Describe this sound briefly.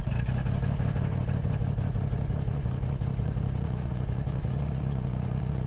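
John Deere Gator 825i's three-cylinder gasoline engine being started on a new starter.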